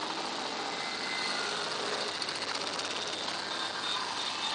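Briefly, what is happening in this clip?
A column of motorcycles, mostly cruisers, riding past one after another at parade pace, their engines running steadily.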